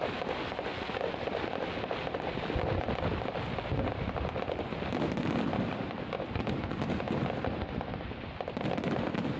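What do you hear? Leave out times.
Fireworks display: a dense, continuous barrage of bangs and crackling from shells bursting over the river.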